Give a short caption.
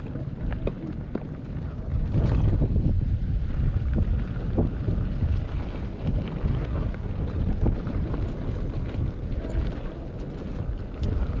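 Wind buffeting the microphone of a camera riding on a mountain bike, with rattles and clicks from the bike as it goes over the trail.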